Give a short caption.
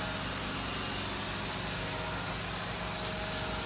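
Hurco VMX50 CNC vertical machining center running: a steady mechanical hum with several steady tones over a constant hiss.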